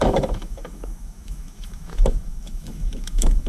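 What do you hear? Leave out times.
Scattered knocks, taps and bumps against a canoe's hull and floor as an angler moves about and handles a small caught fish.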